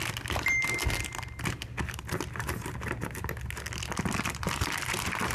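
Clear plastic wrapping on a tablet's cardboard box being handled and pulled open by hand: dense, continuous crinkling and crackling. A brief steady high tone sounds for about a second near the start.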